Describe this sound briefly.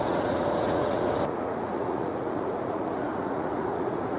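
Steady mechanical hum and rumble of workshop machinery. It is louder.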